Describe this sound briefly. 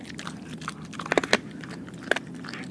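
Dog chewing raw meat close to the microphone.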